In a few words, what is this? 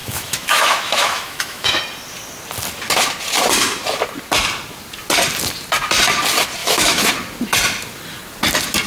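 hoe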